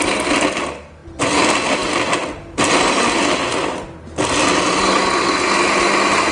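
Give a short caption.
Small electric blender grinding garlic, ginger, candlenuts and kaffir lime leaves with a little water into a spice paste.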